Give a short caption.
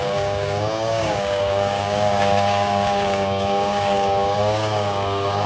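Small petrol engine of a motorised weed cutter running steadily under load, its pitch dipping and recovering now and then as it cuts.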